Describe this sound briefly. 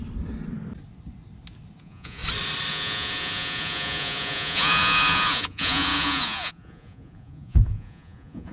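Cordless drill running in several long bursts as it bores through a composite board into a wooden leg of a box frame.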